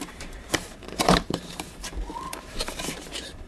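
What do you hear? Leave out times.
A cardboard graphics-card box being handled and its lid pulled open: scattered rubbing and scraping of card.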